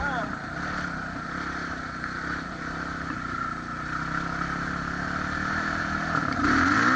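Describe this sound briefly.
Kawasaki 450 dirt bike's single-cylinder four-stroke engine running under way, revved up and down again and again.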